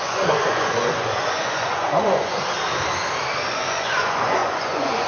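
Several 1:10 electric off-road RC buggies racing, their brushless motors whining and sliding up and down in pitch as they speed up and slow down.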